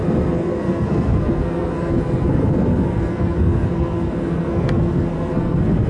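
Wind rumbling on the microphone over a steady mechanical hum, with a faint click about five seconds in.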